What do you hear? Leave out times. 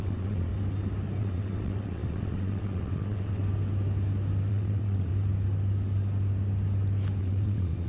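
Cabin drone of an ATR 72-600 turboprop airliner in flight: a loud, steady low hum from the propellers over the engines' rumble.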